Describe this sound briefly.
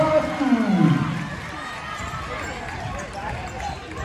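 A basketball bouncing on a gym's hardwood floor during play, with spectators shouting and clapping in a large echoing hall.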